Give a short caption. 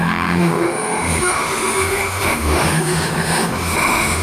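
OMPHOBBY M4 MAX electric RC helicopter in flight: a steady rotor hum under a motor whine whose pitch sweeps as it manoeuvres.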